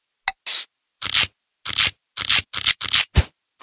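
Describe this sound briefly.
Wire being twisted tight around a garden hose joint with a screwdriver and pliers: a series of short rasping scrapes.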